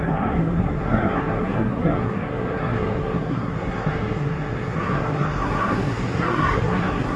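Twin jet engines of an Ethiopian Airlines Boeing 787 Dreamliner climbing out after takeoff: a steady rumble with faint whining tones above it.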